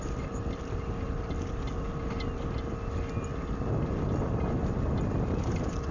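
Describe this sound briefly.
Wind buffeting the microphone over the steady hum of a small outboard motor running.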